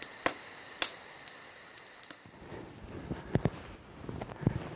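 A short intro sting: a steady high tone with sharp clicks, the loudest at the very start and about a second in. From about two and a half seconds in, irregular crunching footsteps of a person trudging through deep snow.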